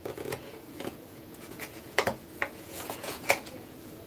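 Box packaging being handled by hand while a card is worked out of it: scattered light scrapes, taps and clicks, the sharpest about two seconds in and again about three and a half seconds in.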